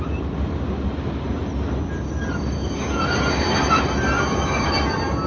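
Ex-NS 2400-series diesel-electric locomotives hauling a work train slowly past: a steady low engine and rail rumble. Thin high wheel squeals join from about two seconds in.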